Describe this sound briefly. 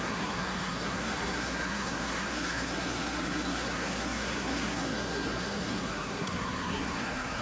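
LS XG3140 compact tractor's diesel engine running steadily while pulling and driving a bush hog.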